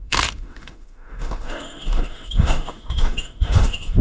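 Footsteps crunching on a gravel hiking trail, about two steps a second in the second half. From about one and a half seconds in, a high pulsing tone comes and goes over the steps.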